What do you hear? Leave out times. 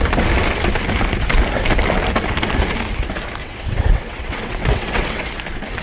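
Trek Remedy 8 full-suspension mountain bike rolling over rocky trail, with tyre noise, rattles and wind on a chin-mounted action camera.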